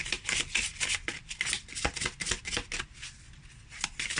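Deck of matte oracle cards being shuffled overhand: a quick, irregular run of card slaps and flicks, with a short lull about three seconds in.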